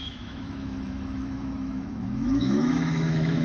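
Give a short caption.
Audi R8 V10 with a Capristo aftermarket exhaust running steadily at low revs with a deep, even note.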